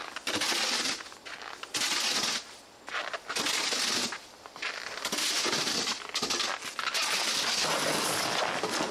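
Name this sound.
snow shovel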